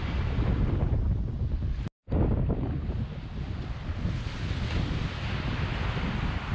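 Wind buffeting the microphone over the wash of sea surf breaking on a sandy beach. The sound cuts out completely for a split second about two seconds in.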